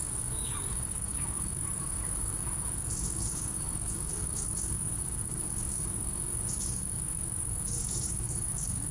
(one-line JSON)
{"title": "chemin du golf, Viviers-du-Lac, France - ambiance du soir", "date": "2022-06-17 22:00:00", "description": "Chemin du Golf stridulations d'insectes cliquetis de rouges_gorges das la pénombre. Circulation en arrière plan, léger vent de nord.", "latitude": "45.66", "longitude": "5.90", "altitude": "275", "timezone": "Europe/Paris"}